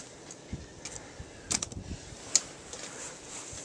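Scattered sharp clicks, knocks and scrapes of climbers scrambling over rock — boots, hands and gear knocking against the stone — over a faint steady hiss.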